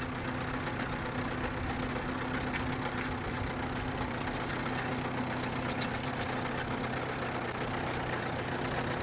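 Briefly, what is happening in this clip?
Vintage steel-wheeled tractor engine running steadily under load while pulling a plough through stubble.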